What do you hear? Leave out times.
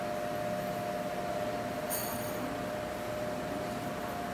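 Steady machine noise, a continuous hum with a steady whine, broken by a few light metallic clicks.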